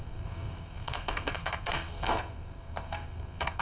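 Computer keyboard keys being pressed in short runs of clicks: a few about a second in, single taps near two seconds, and a quick run just before the end. A low steady hum lies underneath.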